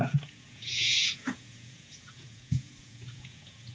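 A man's brief hesitant 'uh', then a quiet room with a short hiss about a second in, a small click and a soft knock.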